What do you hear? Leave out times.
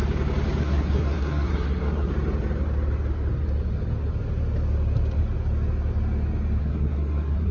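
Volvo FL7 truck's six-cylinder diesel engine idling steadily.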